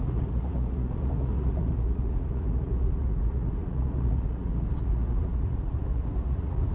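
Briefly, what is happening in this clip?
Steady low road and tyre rumble inside a Tesla Model 3's cabin at freeway speed, with no engine sound since the car is electric.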